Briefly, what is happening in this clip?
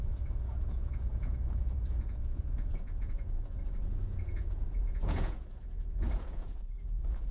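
Bus engine and road rumble heard from inside the moving bus.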